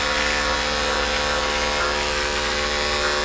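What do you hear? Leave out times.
Corded electric dog clipper with a number 7 finishing blade running steadily while it clips an Airedale's coat, a continuous motor buzz.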